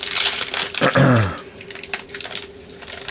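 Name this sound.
card pack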